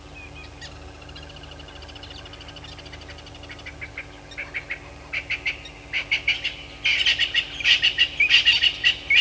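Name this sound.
bird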